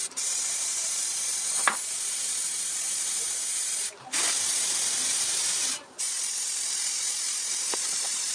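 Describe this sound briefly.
Aerosol spray can of lacquer hissing steadily as a clear coat is sprayed on, stopping abruptly several times between passes.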